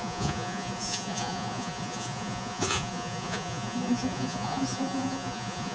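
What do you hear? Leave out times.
Irregular knocks, clicks and clatter of hand tools and plastic wagon parts being handled during assembly.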